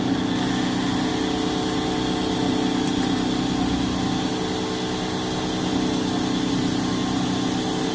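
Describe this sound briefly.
Steady motor hum with several held tones from a 3D printer as its extruder feeds filament through the hot end.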